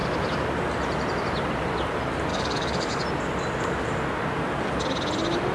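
Small birds chirping in short rapid trills, twice, over a steady outdoor background hiss. Near the end a faint, distant E57 motor siren begins to wind up in a slowly rising tone.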